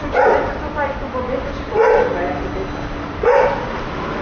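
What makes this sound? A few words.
dog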